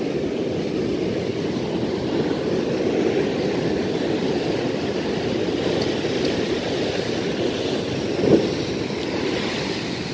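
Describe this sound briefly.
Ocean surf foaming and washing against a rock ledge: a steady rush of water.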